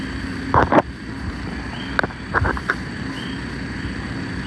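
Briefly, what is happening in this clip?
Sharp knocks and scrapes of hand work against a stripped kitchen backsplash wall as old tile residue is cleared.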